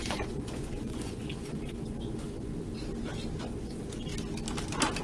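Hard plastic clicks and knocks as the rear plastic cover of a Kyocera printer is forced loose and pulled out by hand. They come mostly near the end, the loudest a little over four and a half seconds in, over a steady low hum.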